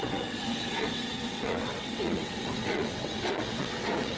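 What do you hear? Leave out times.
LMS Royal Scot class three-cylinder 4-6-0 steam locomotive pulling away.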